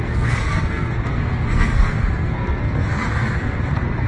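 Wind buffeting the microphone over water lapping against a boat, with a few soft swells of splashing.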